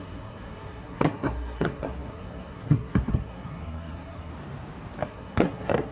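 Fireworks shells bursting: a string of about a dozen sharp bangs at irregular intervals, in small clusters.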